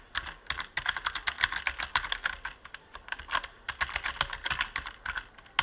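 Typing on a computer keyboard: quick runs of key clicks broken by brief pauses.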